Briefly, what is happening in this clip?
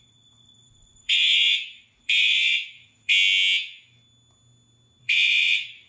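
Fire alarm horn sounding the temporal-3 evacuation pattern after a manual pull station is pulled.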